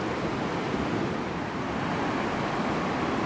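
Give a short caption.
Steady rushing of river water flowing below, an even hiss-like wash of sound with no breaks.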